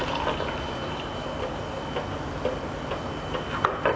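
Water being poured from a glass bowl into a clay cooking pot of sautéed onions, chillies and spices, a steady pouring and splashing.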